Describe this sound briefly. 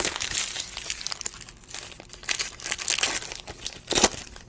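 Foil wrappers of Panini NBA Hoops basketball card packs crinkling and tearing as they are ripped open by hand, in an irregular run of crackles and short rips.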